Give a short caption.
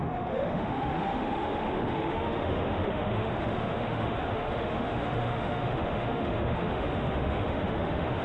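Rush of air and motor-and-propeller noise picked up by a small camera riding on a radio-controlled model aeroplane in flight: a loud, steady rushing.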